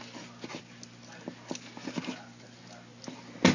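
Tortoise biting and chewing shredded food from a plastic dish: scattered soft crunching clicks, with one sharp, much louder knock about three and a half seconds in.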